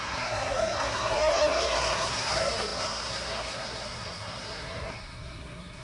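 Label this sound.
RC jet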